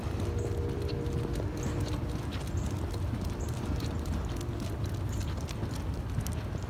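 Footsteps of a person and a dog walking briskly on a wet paved sidewalk: irregular sharp taps and clicks over a steady low rumble.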